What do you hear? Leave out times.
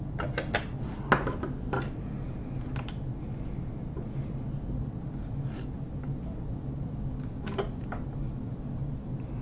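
Small clear plastic packet crinkling and tearing, with scattered light clicks and taps as tiny heat sinks are unpacked and handled on a wooden table, over a steady low hum.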